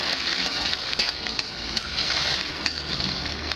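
Vegetables and sauce sizzling in a stainless steel pan while a metal ladle stirs them, with the ladle scraping and clicking against the pan now and then.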